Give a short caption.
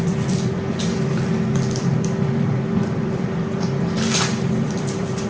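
Baked gata pastries handled on a parchment-lined baking tray: soft crackles and rustles of crisp crust and paper as pieces are lifted, over a steady low hum.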